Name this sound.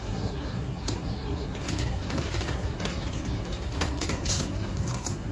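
chip packet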